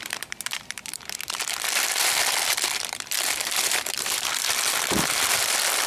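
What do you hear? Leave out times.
Clear plastic poly bags holding paracord bracelets crinkling as they are handled and shuffled by hand, in long stretches broken by two short lulls.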